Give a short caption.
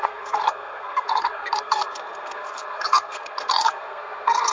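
Small clicks, scrapes and taps of hand tools and metal parts being handled on an open amplifier chassis.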